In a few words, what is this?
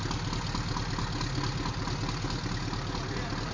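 car engine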